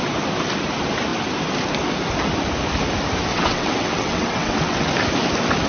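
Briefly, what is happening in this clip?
Fast river water rushing over and past a low concrete causeway: a steady, even rush of white water.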